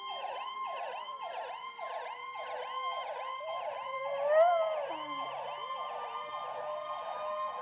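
Ambulance siren on a fast yelp, rapid rising-and-falling sweeps about three times a second. About four and a half seconds in, a louder tone briefly rises and falls over it.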